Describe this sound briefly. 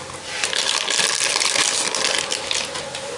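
Hands handling food and crinkling thin plastic.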